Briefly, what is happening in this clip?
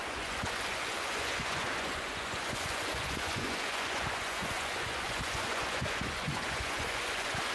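Wind over choppy open water, with waves lapping.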